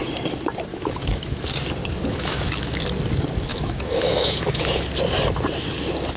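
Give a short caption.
Mukbang eating sounds: people chewing and slurping braised spicy chicken drumsticks, with irregular smacks and sucks of the mouth at the meat.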